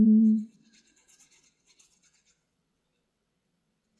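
A woman's short hummed sound trailing off in the first moment, then faint rustling of paper being handled for a couple of seconds, then near silence.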